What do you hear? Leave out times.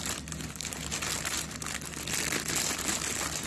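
Clear plastic packaging crinkling and rustling as it is handled.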